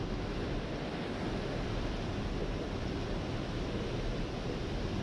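Steady rush of white water churning below a dam, with a low rumble underneath.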